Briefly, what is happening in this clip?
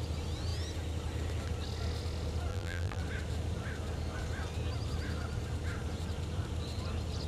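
Birds calling on a pond.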